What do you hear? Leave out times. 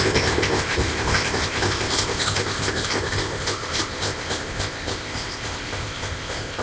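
Freight cars rolling past on the rails: a steady rumble of steel wheels with a regular clicking as the wheels cross rail joints.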